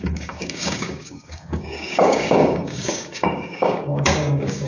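Metal ring handles and a bunch of keys clinking against an old wooden door as someone fumbles at its lock, with sharp metallic clanks about two seconds in and again near the end.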